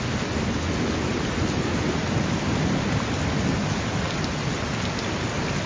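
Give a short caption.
Steady rain falling.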